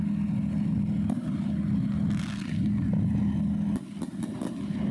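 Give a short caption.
Aerial fireworks going off in a dense, continuous barrage of bangs and crackles, over a steady low drone.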